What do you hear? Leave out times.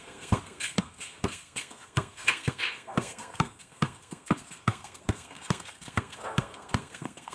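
Basketball bouncing on a concrete court as it is dribbled: sharp thuds in quick runs, broken by short pauses.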